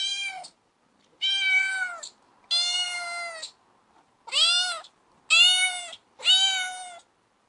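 Kitten meowing six times, short high-pitched calls about a second apart, each rising and then falling in pitch.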